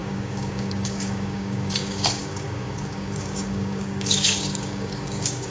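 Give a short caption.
Hard-boiled eggs being peeled over a stainless steel bowl of water: scattered small clicks and crackles of shell breaking off.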